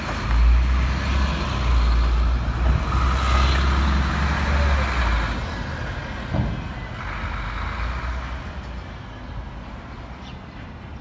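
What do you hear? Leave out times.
Buses driving past at the roadside: a coach passes.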